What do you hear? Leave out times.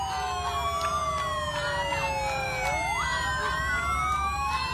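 Several sirens of a police escort convoy wailing at once, their tones overlapping as they sweep up and down.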